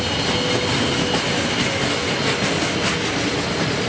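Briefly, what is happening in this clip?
Intercity passenger coaches rolling past close by: a steady rumble of wheels on the rails with a rapid clatter over the track, unbroken throughout.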